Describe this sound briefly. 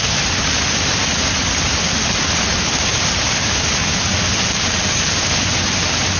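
Steady rain falling on the forest leaves, an even hiss.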